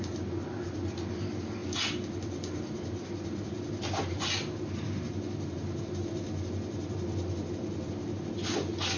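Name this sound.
paint roller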